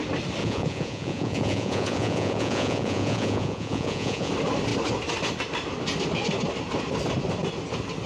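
An Indian Railways express passenger train running at speed, heard from aboard the coach. Steady rumble of wheels on the track, with repeated short clicks as the wheels pass over rail joints.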